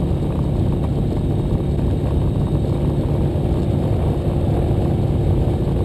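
Ikarus C42 microlight's engine running steadily at low power while taxiing, heard through the headset intercom as an even hum with hiss.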